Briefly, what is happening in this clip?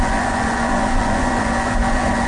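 Steady background hum of several fixed tones from the recording setup, with a few faint low thumps scattered through it.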